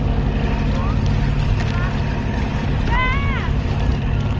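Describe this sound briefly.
An engine running steadily at one constant pitch, with faint voices in the background.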